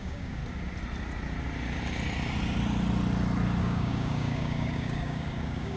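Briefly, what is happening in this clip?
Road traffic.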